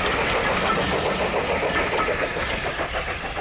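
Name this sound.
steam train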